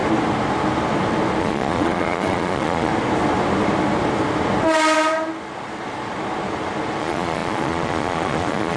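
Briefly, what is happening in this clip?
Steady running noise of a JR Kyushu electric train heard from the cab.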